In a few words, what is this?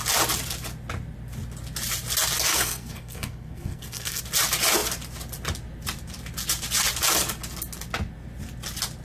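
card pack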